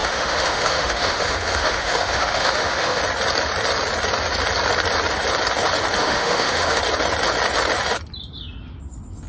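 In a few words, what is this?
coffee grinder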